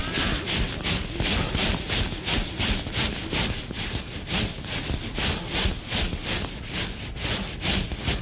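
Fishing reel being cranked while a metal jig is worked vertically. It gives a steady run of sharp clicks, about three or four a second.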